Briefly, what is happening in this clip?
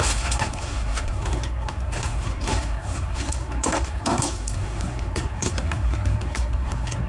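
Keyboard typing: irregular clicks and taps, with a steady low hum beneath.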